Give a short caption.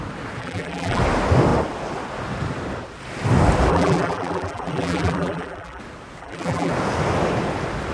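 Small waves breaking on a sandy beach and their foam washing up the sand.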